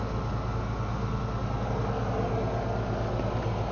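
An engine idling steadily with a low, even rumble.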